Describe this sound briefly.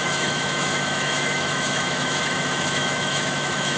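Valley center-pivot irrigation system running: a steady hiss of water spraying from its sprinkler drops onto corn, with an even hum of several steady tones over it.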